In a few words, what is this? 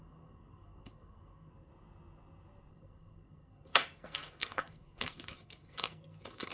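candy wrapper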